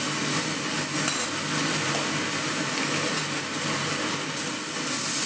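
Meat searing in a stainless steel frying pan on full heat, a steady sizzle, with a short metallic clink of cutlery on the pan about a second in.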